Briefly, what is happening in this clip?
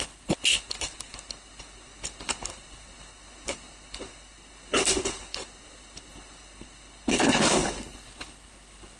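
A kitten moving about against a washing machine and a wooden bead-maze toy: irregular light clicks and taps.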